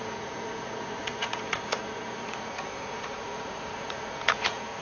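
Computer keyboard keys clicking: a few separate key presses, a quick run of them between one and two seconds in and two more about four and a half seconds in, over a steady faint electrical hum.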